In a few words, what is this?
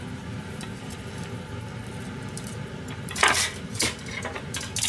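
kitchenware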